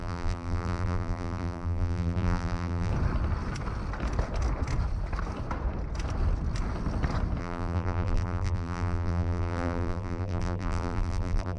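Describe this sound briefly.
Mountain bike descending a dirt trail.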